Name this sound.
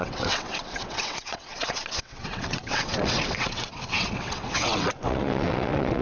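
speech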